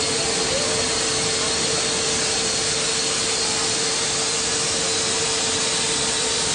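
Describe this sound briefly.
Class 52 'Kriegslok' steam locomotive 52.4984 standing and blowing off steam.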